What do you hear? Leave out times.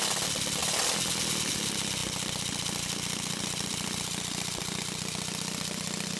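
1921 Douglas 2¾ hp motorcycle's flat-twin engine idling steadily on its stand.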